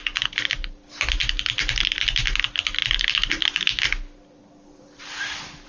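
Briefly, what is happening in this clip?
Fast, continuous typing on a Bakeneko60 mechanical keyboard with lubed Thic Thock Marshmallow linear switches, GMK keycaps and an aluminium plate, no foam, broken by a few brief pauses.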